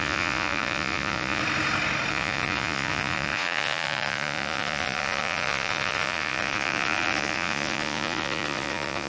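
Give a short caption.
Diesel engines of vintage tractors, a John Deere and a line of red Volvo BM tractors, running as they drive past one after another. The engine note changes several times as each tractor comes by.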